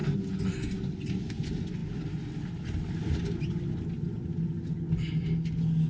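Boat's outboard motor idling steadily, a low rumble with a constant hum that drops slightly in pitch about four seconds in.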